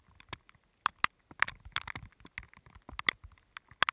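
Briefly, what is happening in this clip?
Rain striking the camera at close range: a dense run of irregular sharp clicks from single drops over a steady hiss of falling rain.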